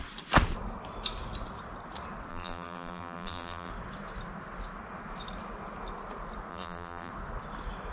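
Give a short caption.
Steady high-pitched chorus of crickets in woodland.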